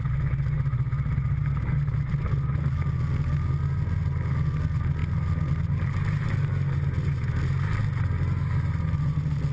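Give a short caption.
Utility ATV engine running steadily while riding, a constant low hum with no change in revs.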